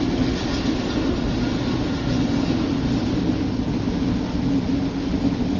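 Tour boat's motor running steadily as the boat cruises along the river, a continuous low drone under an even hiss of wind and water.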